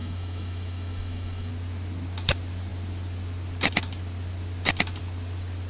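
Computer mouse button clicking: one single click, then three double-clicks about a second apart, opening folders in a file dialog. A steady low hum runs underneath.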